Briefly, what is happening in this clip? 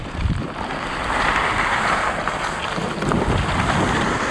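Skis scraping and hissing over groomed snow on a downhill run, the rush swelling and fading several times, with wind buffeting the microphone.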